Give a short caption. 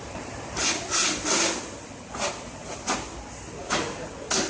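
Knocks and clatter of metal parts being handled and fitted in the open metal housing of a follow spotlight under assembly.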